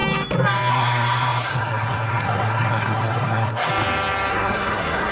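Calliope pipes on a flame-throwing art car, played from a keytar, sounding loud sustained chords. The chords change abruptly three times, with a low drone under the first two.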